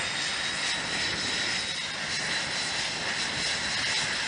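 Jet engine running on a carrier flight deck, with an aircraft hooked to the catapult before launch: a steady rushing noise with a thin high whine over it.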